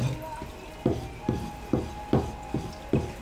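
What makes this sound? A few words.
knife chopping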